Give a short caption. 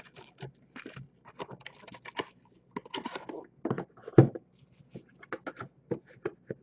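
2019 Bowman Chrome cardboard card boxes being opened and their foil trading-card packs handled and stacked, with irregular crinkling, tearing and tapping.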